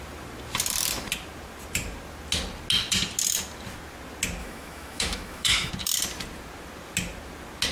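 Ratcheting torque wrench clicking as 6 mm crankcase bolts are run down and torqued to 8 foot-pounds: scattered single clicks and a few short runs of ratchet clicks.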